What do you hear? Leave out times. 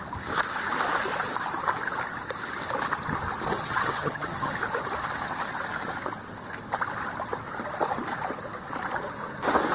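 A dog splashing through and swimming in a river, the water sloshing and splattering irregularly.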